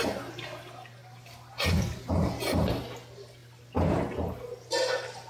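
Wet knocks and slaps of a knife and rock bream fillet against a plastic cutting board during filleting: a sharp click at the start, then two quick runs of three thuds about two seconds apart.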